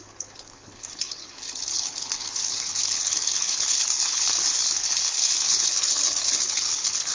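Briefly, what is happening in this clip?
Pani puri discs deep-frying in hot oil in an iron kadai.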